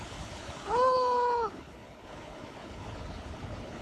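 Outdoor wind buffeting the microphone as a steady rushing noise. About a second in comes one loud pitched note of under a second that swoops up, holds and drops away.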